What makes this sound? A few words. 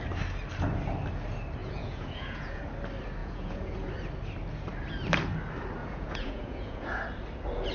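bird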